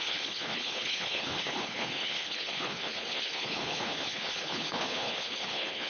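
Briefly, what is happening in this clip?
Chilli chicken and vegetables sizzling in a wok over a high gas flame: a loud, steady hiss, with the metal spatula now and then scraping against the wok.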